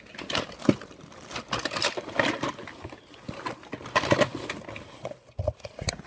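A bag being rummaged through by hand: irregular rustling and crinkling with small clicks and knocks.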